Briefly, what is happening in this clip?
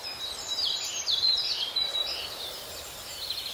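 Many small birds chirping and calling in woodland.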